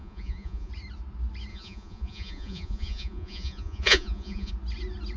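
Peregrine falcon chicks giving quick runs of high, thin begging cheeps while an adult feeds them prey, over a steady low hum. A single sharp click about four seconds in.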